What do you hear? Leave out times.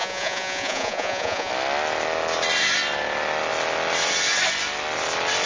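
Petrol brush cutter running, its engine pitch repeatedly rising and falling as it is swung through grass and scrub, with recurring swells of hiss.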